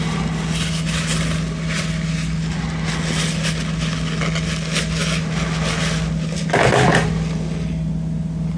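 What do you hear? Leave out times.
Paper tissue rustling and crinkling as it is twisted and rubbed against a plastic portable CD player.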